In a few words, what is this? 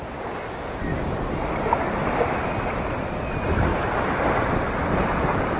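waves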